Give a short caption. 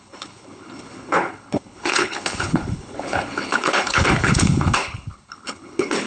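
Handling noises from a Revue Cockpit Sound 800 Super 8 camera and a Super 8 film cartridge: scattered clicks, knocks and rustling as the film compartment door is worked and the cartridge is handled.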